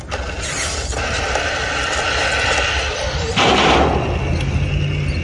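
Cross RC Demon SU4C rock crawler's brushless motor and geared transmission whining as it crawls slowly over rock. A brief, louder burst of noise comes about three and a half seconds in.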